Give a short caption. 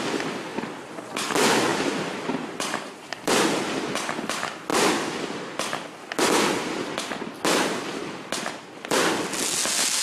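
A 25-shot, 1.2-inch fireworks cake firing: a quick series of sharp bangs as the shells burst one after another.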